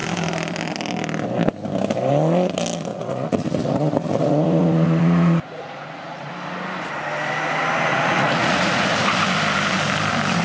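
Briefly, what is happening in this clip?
Subaru Impreza rally car's turbocharged flat-four engine at full throttle, its pitch climbing through the gears as the car drives past.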